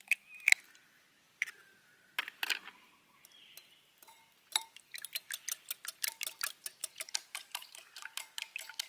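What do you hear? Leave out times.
Eggs being cracked one at a time over a ceramic bowl with the back of a kitchen knife.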